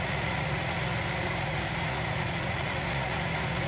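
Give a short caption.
A Cessna 172's piston engine and propeller running steadily in flight, heard from a camera mounted outside the cabin.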